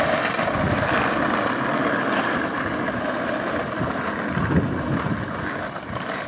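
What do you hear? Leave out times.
Skateboard wheels rolling over rough, cracked asphalt: a steady gritty rumble.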